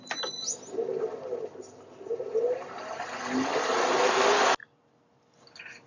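Wood lathe switched on and brought back up to speed: a whine rising in pitch about half a second in, then the spinning jaws running with a rushing noise that grows louder before cutting off suddenly about four and a half seconds in.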